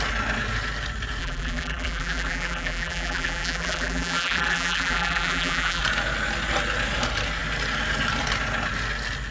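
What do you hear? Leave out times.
Battery-powered plastic toy race track running: a steady whirring and clicking from its plastic gear drive as the toy cars are carried round.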